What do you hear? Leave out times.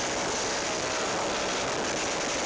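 Yamaha Crux single-cylinder motorcycle engine running hard at speed, under a loud, steady rush of wind over the microphone.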